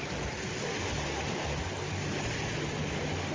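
Wind buffeting the microphone: a steady rushing hiss over an uneven low rumble.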